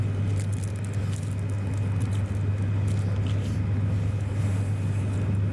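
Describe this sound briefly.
Cabin noise of an E6 series Shinkansen running at speed: a steady low rumble with a faint high whine.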